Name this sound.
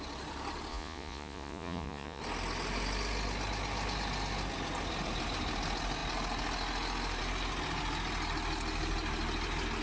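truck engine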